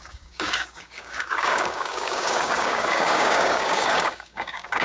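Freshly picked wild bilberries, mixed with leaves and twigs, pouring from a red plastic comb berry picker into a plastic bucket: a rustling, pattering shower that swells and is loudest about three seconds in. A few knocks of the picker come at the start and near the end.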